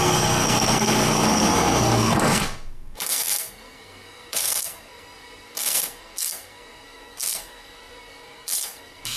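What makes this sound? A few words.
rotary tool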